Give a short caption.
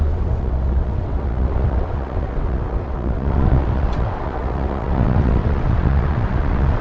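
Steady road traffic noise from a nearby city street, a low rumble.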